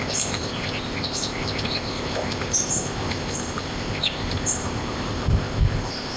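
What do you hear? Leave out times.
Outdoor ambience with birds chirping: short high chirps scattered irregularly through, with a few lower falling calls, over a steady low background rumble.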